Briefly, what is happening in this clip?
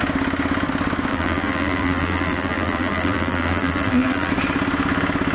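Diesel engine of a heavy-haul hydraulic axle trailer rig running steadily at close range as the rig moves slowly under a 240-ton transformer load.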